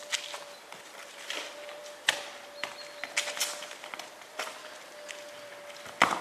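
Irregular sharp taps and scuffs of shoes on paving, about a dozen, with two louder knocks near the end, over a faint steady hum.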